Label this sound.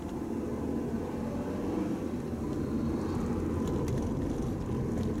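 car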